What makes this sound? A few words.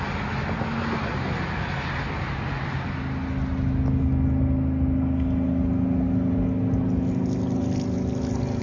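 engine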